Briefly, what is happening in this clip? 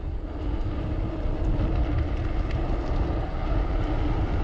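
Wind rushing over the microphone with tyre rumble as a mountain bike coasts fast downhill.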